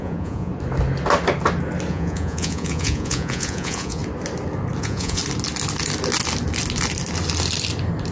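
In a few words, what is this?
plastic bag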